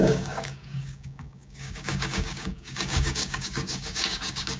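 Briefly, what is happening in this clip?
Kitchen knife slicing and dicing a red onion on a wooden cutting board.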